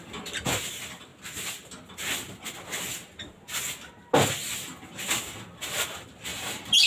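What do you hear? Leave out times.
African lovebirds moving about in their cage: irregular taps, scrapes and rustles.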